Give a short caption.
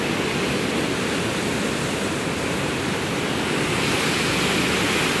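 A swollen, muddy river in flood after an hour of heavy rain.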